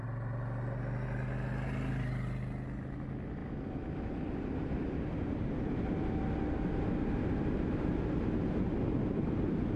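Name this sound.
motorcycle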